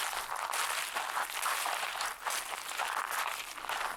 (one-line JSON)
{"title": "Keeler, CA, USA - Walking in Bacterial Pond on Owens Lake", "date": "2022-08-25 11:00:00", "description": "Metabolic Studio Sonic Division Archives:\nWalking on edge of bacterial pond on Owens Dry Lake. Recorded with Zoom H4N recorder", "latitude": "36.45", "longitude": "-117.91", "altitude": "1085", "timezone": "America/Los_Angeles"}